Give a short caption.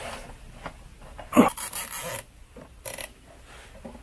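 Plastic cable ties being pulled tight around wiring, giving several short ratcheting zips.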